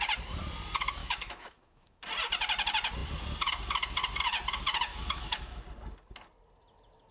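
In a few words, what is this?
motorcycle engine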